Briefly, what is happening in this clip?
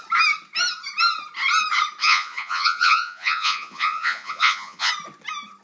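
A litter of very young Kuvasz puppies whining and squealing in many overlapping high-pitched cries.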